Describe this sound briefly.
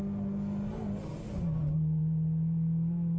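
Kraftwerks-supercharged 2007 Honda Civic Si's four-cylinder engine, heard from inside the cabin while driven hard. Its note climbs steadily.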